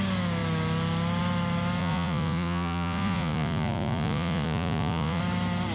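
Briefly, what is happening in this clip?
Top-handle chainsaw cutting through an oak limb.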